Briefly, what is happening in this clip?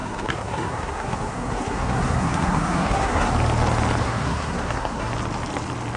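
Rain pattering on an umbrella, with many individual drops ticking.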